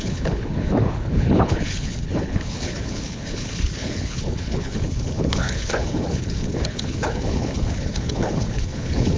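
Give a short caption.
Wind rushing over the camera microphone as a Cube Reaction GTC mountain bike rolls fast along a leaf-covered dirt singletrack. The tyres run over leaves and dirt, and frequent knocks and rattles come from the bike jolting over bumps.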